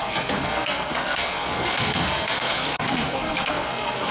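Gas-fired live-steam garden railway locomotive running slowly: a steady steam hiss with irregular light clicks and ticks, about one or two a second.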